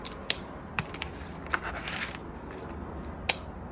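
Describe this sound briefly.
Acrylic paint marker tips scratching and rubbing across a canvas panel in short strokes.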